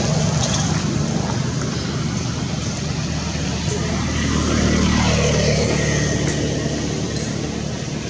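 Steady low engine hum, swelling a little about four to five seconds in.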